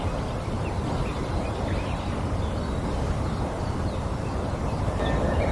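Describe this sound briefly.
Steady background noise.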